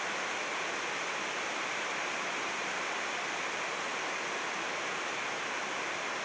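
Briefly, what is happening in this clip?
A loud, steady rushing hiss that never changes, with no knocks or clicks in it.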